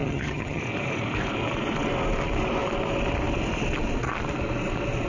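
1/10-scale RC trucks driving over loose gravel: a thin steady electric-motor whine that comes and goes over the crunch of tyres on stones, with a few sharp clicks.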